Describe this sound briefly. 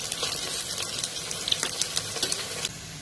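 Slices of patra (besan-coated colocasia leaf rolls) shallow-frying in hot oil, sizzling with spitting crackles.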